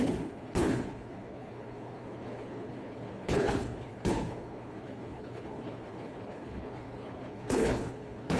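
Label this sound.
punching bag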